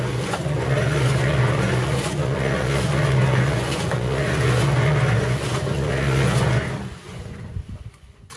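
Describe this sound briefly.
A steel trowel scraping and knocking in the drum of a Harbor Freight electric cement mixer full of wet concrete mix.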